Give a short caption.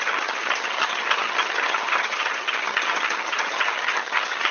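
Theatre audience applauding steadily.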